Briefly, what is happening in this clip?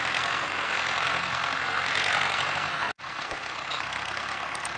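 Tractor engine running steadily.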